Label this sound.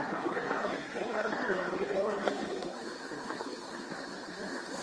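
birds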